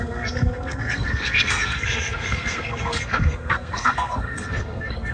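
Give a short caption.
Ducks quacking and Canada geese calling on a pond, in short repeated calls over a steady low rumble.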